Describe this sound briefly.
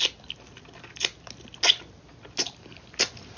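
Close-up eating sounds of a man biting into and chewing barbecue-sauced ribs.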